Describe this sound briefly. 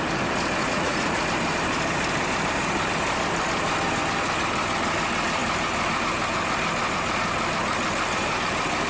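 Komatsu WA320 wheel loader's diesel engine idling steadily, heard up close with the engine side panel open, still warming up after a cold morning start.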